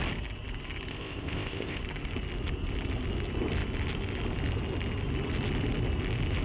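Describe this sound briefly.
Vehicle road noise: a steady low rumble with scattered knocks and a faint high whine, slowly growing louder.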